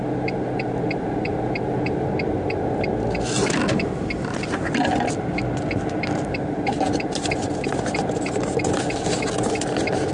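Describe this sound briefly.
Inside a car driving slowly: a steady engine and road hum.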